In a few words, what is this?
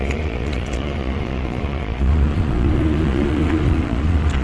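ambient noise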